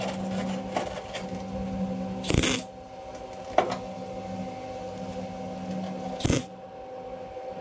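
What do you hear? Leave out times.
Angle grinder running steadily with a high whine.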